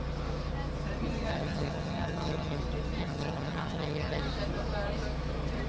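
City bus engine running with a steady low drone, heard from inside the passenger cabin, with passengers talking over it.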